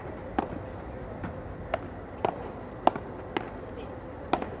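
Padel rally: the ball is struck back and forth with solid padel rackets and bounces off the court and glass walls, giving sharp pops roughly every half second over steady background noise.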